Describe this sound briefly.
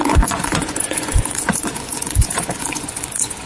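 Gasoline dripping from a carburetor's float-bowl overflow hose into a plastic tub after the drain screw is backed off: an irregular patter of small drops.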